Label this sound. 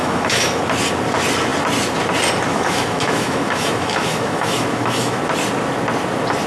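pastel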